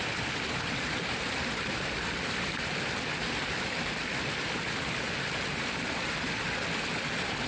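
Small stepped rock waterfall splashing into a pond, a steady, unbroken rush of falling water.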